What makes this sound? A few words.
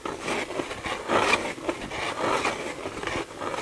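wall scanner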